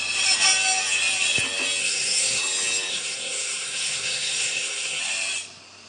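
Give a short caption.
Table saw running and ripping weathered old boat timber, in two passes with a short break between them.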